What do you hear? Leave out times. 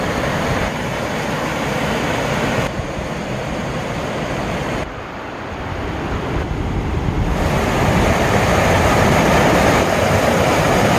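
Mountain stream rushing over rocks and boulders.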